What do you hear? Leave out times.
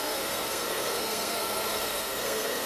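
Handheld hair dryer running steadily, a continuous rush of blowing air.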